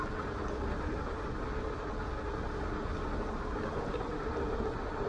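Riding noise from an e-bike rolling along a paved road: a steady rush of wind and tyres on asphalt, with a faint even hum running underneath.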